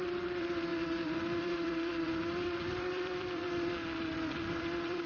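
Hexacopter motors and propellers heard from the onboard camera, a steady high whine that wavers slightly in pitch, then spins down with a quickly falling pitch near the end.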